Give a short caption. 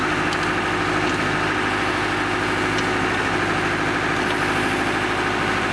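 Escorts Powertrac 4455 tractor's diesel engine running steadily at an even speed.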